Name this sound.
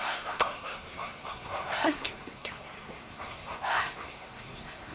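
chicken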